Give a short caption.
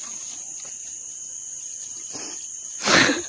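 Steady, shrill insect chorus in tropical forest, running without a break.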